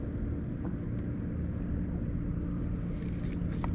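Steady low engine rumble with a constant hum, with a few faint clicks near the end.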